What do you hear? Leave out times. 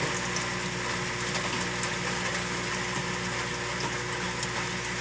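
Saltwater aquarium water pump running steadily: a constant motor hum under the rush and bubbling of circulating water.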